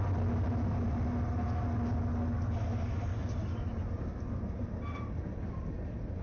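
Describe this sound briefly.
Diesel freight locomotive's air horn sounding the level-crossing pattern as it approaches.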